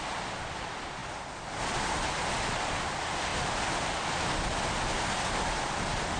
Vebron, France - Gargo mount
Climbing the Gargo mount. This is the most powerful wind I ever knew, with 130 km/h wind and 180 km/h bursts. I had to creep as it was strictly impossible to walk. It was, for sure, a beautiful place !